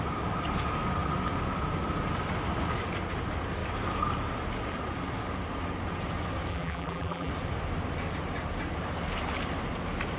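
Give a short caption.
Container ship passing close by: a steady low engine drone that grows slightly louder as the ship draws level, under wind and water noise.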